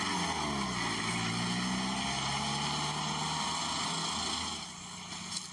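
Pickup truck engine running on a dirt road. Its pitch dips and rises again about half a second in, then holds steady before fading away about four and a half seconds in.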